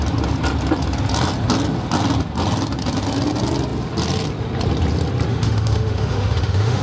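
Small-block Chevrolet V8 pulling truck running near idle at low speed after its pull, its note rising a little now and then.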